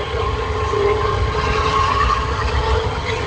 Silverstone, UK - british motorcycle grand prix 2016 ... moto two ...
moto two free practice two ... Maggotts ... Silverstone ... open lavalier mics on T bar strapped to sandwich box on collapsible chair ... windy grey afternoon ... rain stopped play ...